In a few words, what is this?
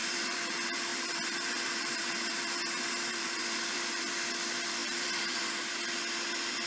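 wood lathe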